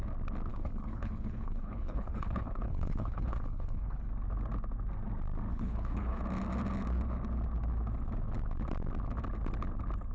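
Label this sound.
ATV engine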